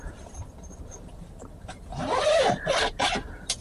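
A zipper on the rooftop tent's fabric window flap being pulled open in a few quick rasping runs, about halfway through.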